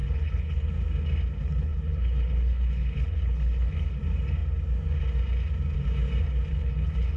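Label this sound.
boat engine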